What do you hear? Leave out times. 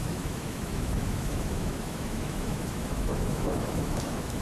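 Steady rain with thunder.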